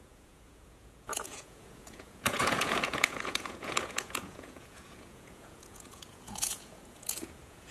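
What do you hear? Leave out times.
Small audience applauding, a dense patter of claps that starts as the comedian comes through the curtain and cuts off suddenly. Fainter, sparser crackling comes before it.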